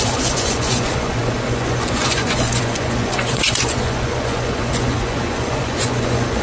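Small clicks and scrapes of fingers handling an HTC EVO 3D smartphone, the loudest a quick cluster of clicks a little past halfway, over a faint steady hum.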